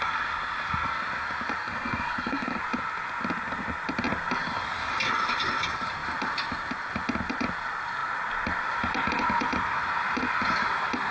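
Mountain bike riding over rough ground: a steady hiss with many irregular small clicks and rattles from the bike.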